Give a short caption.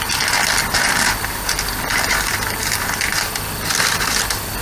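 Handling of a foil baking tray lined with baking paper and filled with cake batter.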